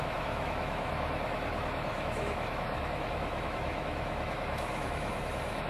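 A vehicle engine idling steadily, with a low hum under it.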